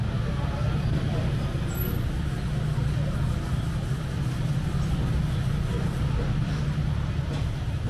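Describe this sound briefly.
Busy market ambience: a steady low rumble throughout, with indistinct background voices.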